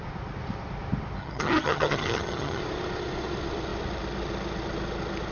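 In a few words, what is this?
engine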